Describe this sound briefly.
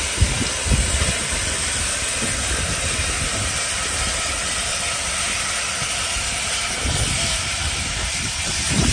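GWR 4500 Class 2-6-2 Prairie tank steam locomotive hissing steam steadily as it moves slowly along the track, with low rumbling underneath.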